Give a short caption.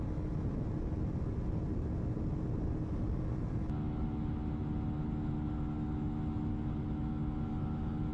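Honda Shine 125's single-cylinder engine running at a steady high pitch at full throttle, with wind rush on the microphone.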